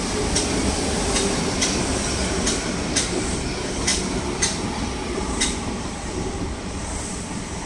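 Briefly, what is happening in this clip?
Electric subway train on open track running past close by. Its rumble swells as it nears, with a string of sharp clicks from the wheels over rail joints. Later a high steady wheel squeal sounds alongside tones that fall in pitch as the cars go by.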